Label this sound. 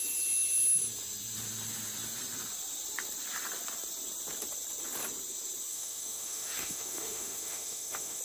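insects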